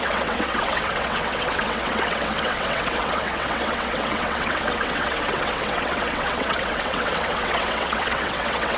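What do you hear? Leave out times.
Steady, even rushing background noise like running water, unchanging throughout with no distinct events.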